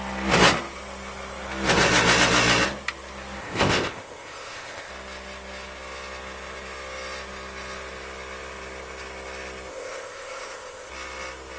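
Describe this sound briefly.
Takagi T-K3 tankless gas water heater running.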